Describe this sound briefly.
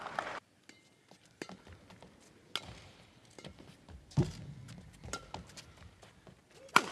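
Badminton rally: sharp racket strikes on the shuttlecock at irregular intervals, with footfalls on the court floor and short stretches of crowd noise between rallies.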